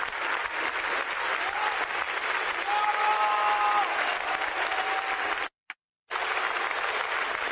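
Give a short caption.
Concert-hall audience applauding, a dense, steady clapping.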